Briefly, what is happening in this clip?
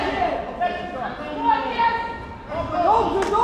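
Voices shouting at an amateur boxing bout, coaches' and spectators' calls with no clear words, broken by a few sharp thuds of punches and footwork on the ring canvas.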